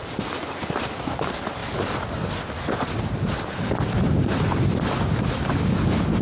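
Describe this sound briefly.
Footsteps of a person walking along a sandy forest path, a series of irregular soft steps.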